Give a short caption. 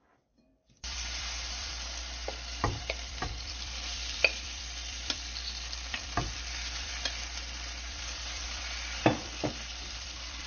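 Bean sprout pancake batter sizzling in hot oil in a frying pan.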